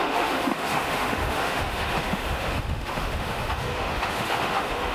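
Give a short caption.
Steam-hauled passenger train passing close by: the locomotive and a rake of coaches rumble and clatter over the rail joints in one steady run of noise.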